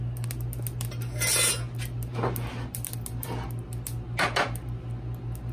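Metal spoon knocking and scraping against a cooking pot while stirring whole spices toasting in it: scattered clinks, a short scrape about one and a half seconds in and two sharper knocks near the end, over a steady low hum.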